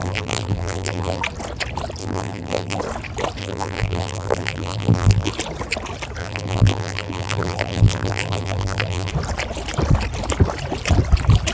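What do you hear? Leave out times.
Kayak paddling on calm water: the paddle blades dip and pull with water trickling and dripping off them. Irregular sharp clicks and knocks come through now and then, a few much louder than the rest.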